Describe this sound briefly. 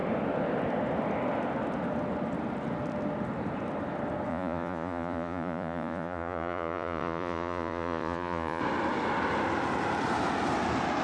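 Jet airliner engines on landing approach, a steady heavy rush of engine noise.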